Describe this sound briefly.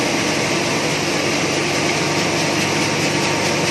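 Electric-driven rice mill running: a loud, steady mechanical din of the hulling and polishing machinery with rice pouring through the chutes.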